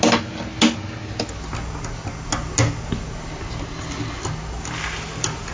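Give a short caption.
Small clicks and taps of repair tools and fingertips against an opened smartphone's metal frame and internal parts, scattered throughout.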